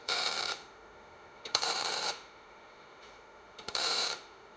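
Arc welding in three short bursts, each about half a second long. A nut is being welded onto a broken exhaust-manifold bolt in a 5.3 LS V8's cylinder head so that the bolt can be extracted.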